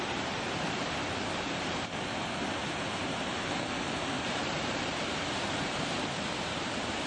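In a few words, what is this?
river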